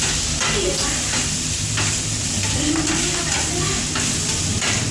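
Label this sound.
griddle cooking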